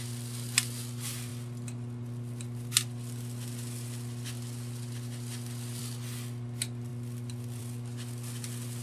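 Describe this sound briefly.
Fine craft sand trickling from a plastic bag onto a rock-covered candle, a faint hiss broken by three sharp ticks, over a steady electrical hum.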